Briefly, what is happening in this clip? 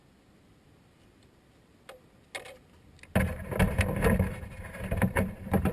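Traxxas Slash RC truck driving in short bursts, heard through a camera mounted on it: its tyres and drivetrain rumble and rattle over asphalt. There are four bursts.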